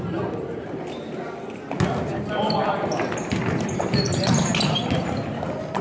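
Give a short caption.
A basketball bouncing on a hardwood gym floor, with a sharp knock now and then, under the echoing voices of players and spectators in the gym.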